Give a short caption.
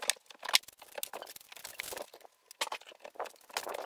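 Irregular clatter, knocks and rustling of kitchen gear being handled and lifted out of a van's wooden kitchen cabinet and carried away.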